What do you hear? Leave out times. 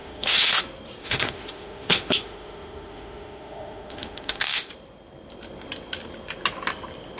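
Sharp clicks and clacks of hard plastic Transformers toy parts being handled and fitted together.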